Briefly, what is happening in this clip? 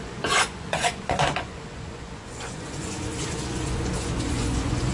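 A cleaver slicing and scraping the rind off a pineapple on a wooden cutting board: rasping strokes.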